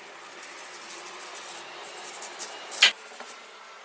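Kitchen knife cutting through a pineapple's rind at the crown end on a wooden chopping board, a steady scraping cut with small ticks. One sharp knock about three seconds in as the cut goes through.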